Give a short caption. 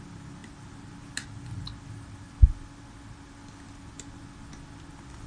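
A few faint, scattered metallic clicks of snap-ring pliers working the retaining ring on an air impact wrench's anvil.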